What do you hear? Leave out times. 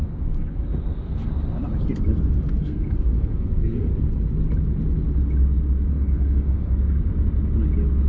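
Hino tractor unit's diesel engine and road noise heard inside the cab while driving, a steady low rumble, hauling a container trailer.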